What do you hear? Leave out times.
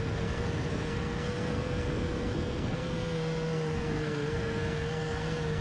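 Micro sprint car engine at full race speed, heard onboard.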